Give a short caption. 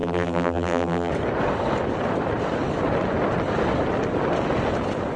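Mountain bike rolling fast down an enduro trail: steady tyre and wind rush on the microphone, with scattered small clicks and rattles from the bike.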